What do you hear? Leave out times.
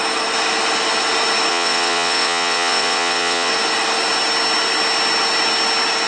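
Graco Magnum X5 airless paint sprayer's electric piston pump running steadily in prime mode, drawing paint up the suction tube and out the drain tube.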